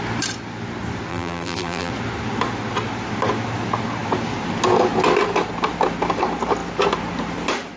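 Plastic clicks and knocks as the needle plate and bobbin cover of a portable sewing machine are handled and fitted over the bobbin area, thickest in the second half and ending in one sharp snap as the plate seats.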